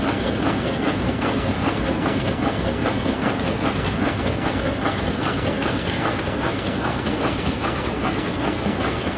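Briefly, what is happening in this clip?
Pacer-356SUP stand-up pouch making machine running at production speed, making zippered pouches.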